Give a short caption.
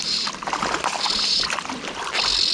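A hooked fish splashing at the surface as it is played in on a fly rod.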